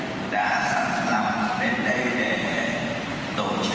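A man speaking Vietnamese into a handheld microphone, amplified over a public address system.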